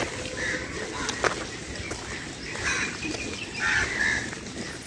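Crows cawing faintly, a handful of short calls spaced a second or so apart over a quiet outdoor background.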